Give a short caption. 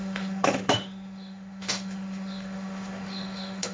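MIG welder arc crackling and hissing in bursts as a steel tubing joint is welded.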